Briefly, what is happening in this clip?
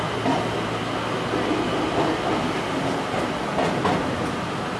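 Enshu Railway train 2007F pulling away and picking up speed, heard from inside the front car: a steady hum under a whine that rises in pitch.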